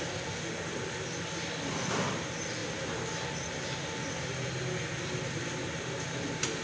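A steady mechanical drone of running machinery with a low hum, swelling briefly about two and a half seconds in, and a single sharp click near the end.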